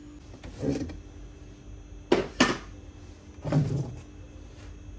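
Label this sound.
kitchenware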